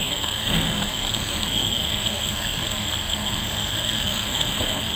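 Steady, high hiss of steam from a standing GER Class Y14 (J15) steam locomotive.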